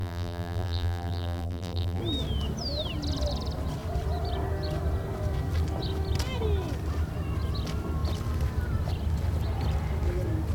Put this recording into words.
Pachacutec Shanty Town, Early Morning Ambience. World Listening Day. WLD.